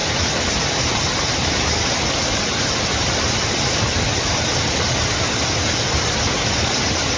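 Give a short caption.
Steady, even rushing of a mountain stream, an unbroken hiss with no beat or distinct events.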